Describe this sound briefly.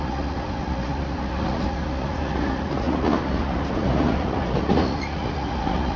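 Electric commuter train heard from inside the carriage while it runs along the line: a steady rumble of wheels on rails with a faint steady hum.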